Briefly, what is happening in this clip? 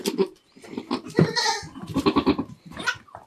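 Goats bleating.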